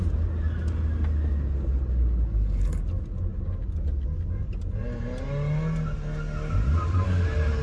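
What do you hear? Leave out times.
Tofaş Doğan SLX engine revving up and down as the car is slid, heard from inside the cabin.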